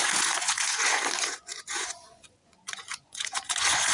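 Foil sachet of instant baby cereal crinkling as a plastic spoon scoops the powder out of it, in two bouts with a near-quiet pause of about a second a little past the middle.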